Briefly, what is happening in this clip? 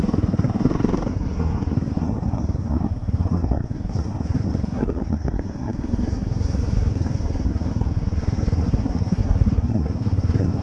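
Single-cylinder Suzuki dual-sport motorcycle engine riding a rough forest trail, the revs rising and falling over and over with the throttle. Knocks and rattles from the bike run through it as it goes over rocks and ruts.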